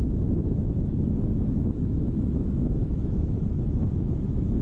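Steady low wind rumble on the microphone of a motorcycle cruising at highway speed, mixed with engine and tyre noise.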